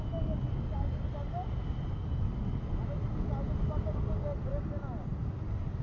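Motorcycle riding noise: wind rushing and buffeting over the camera microphone on top of engine and road rumble, loud enough to drown out the rider's voice.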